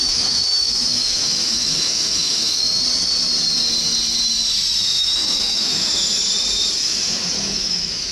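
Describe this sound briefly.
Small T-Rex RC helicopter's motor and rotor.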